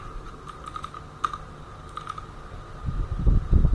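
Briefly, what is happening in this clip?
Computer keyboard typing: scattered single keystrokes.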